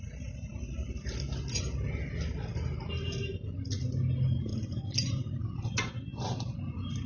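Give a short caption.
Scattered light clinks and taps of metal kitchenware: a spoon in a metal mixing bowl and a steel plate, knocked while coconut-jaggery balls are rolled by hand and set down.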